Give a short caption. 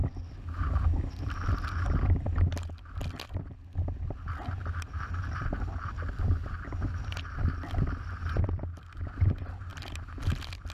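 Windsurf board planing fast over chop: water hissing and spraying off the hull, with frequent sharp knocks as the board slaps the waves. Heavy wind noise buffets the rig-mounted camera's microphone throughout.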